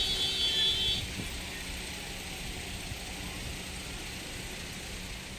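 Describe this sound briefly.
City street traffic on a wet road.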